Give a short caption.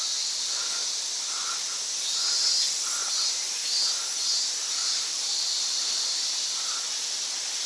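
Steady, high-pitched chorus of summer insects.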